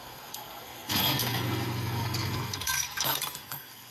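A converted garage door opener motor starts suddenly about a second in and runs with a steady hum for under two seconds as it indexes the annealer's plate of brass cases. It stops with a quick burst of metallic clinks from brass cases and holders knocking.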